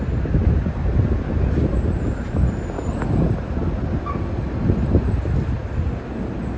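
City street ambience: a steady low rumble of passing traffic.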